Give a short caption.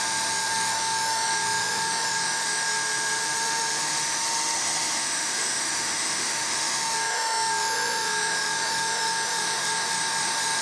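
CNC router spindle running steadily with a high-pitched whine while its ball-nose router bit mills the face of a wooden 1911 pistol grip blank, with a constant hiss from the cut.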